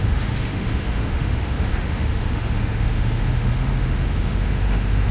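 Hyundai i20 N's turbocharged four-cylinder engine and road noise heard inside the cabin while driving: a steady low hum that grows stronger in the second half.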